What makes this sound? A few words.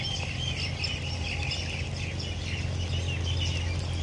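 birds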